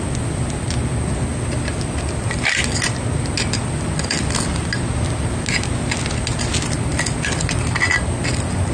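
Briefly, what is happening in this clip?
Metal hand weeder scraping and clicking against brick pavers as it digs weeds out of the joints.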